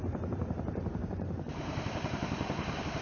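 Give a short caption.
CH-47 Chinook tandem-rotor helicopter hovering with a sling load, its rotor blades beating in a fast, steady rhythm over a low hum.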